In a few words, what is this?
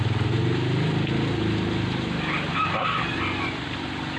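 rooster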